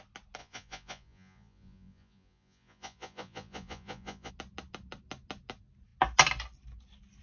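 A bone folder tapping quickly on a water painter loaded with alcohol and ink, about six light taps a second, to flick spatters of colour onto vellum. Two runs of taps with a short pause between, then a single louder knock near the end.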